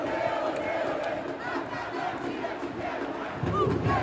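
A large football crowd chanting together in the stands, many voices holding a sung line in unison. It grows louder near the end.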